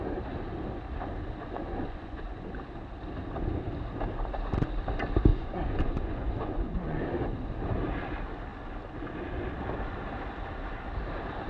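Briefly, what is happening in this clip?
Water rushing and splashing along the hull of an RS600FF foiling dinghy under sail, with wind buffeting the microphone.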